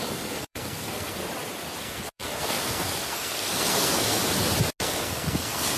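Surf washing onto a sandy beach with wind buffeting the microphone, the low gusts stronger in the second half. The audio drops out for an instant four times.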